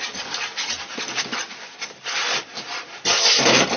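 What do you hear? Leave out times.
Polystyrene packing blocks rubbing and scraping against each other and the cardboard box in irregular bursts, mixed with the rustle of the monitor panel's protective foam sleeve as it is handled.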